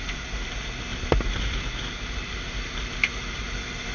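Jump plane's engine noise and wind rushing through the open door, a loud steady rumble, with a sharp knock about a second in.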